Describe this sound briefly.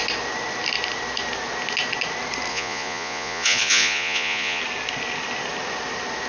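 Scattered light clicks and taps of a small screw and screwdriver being handled on a plastic model train car.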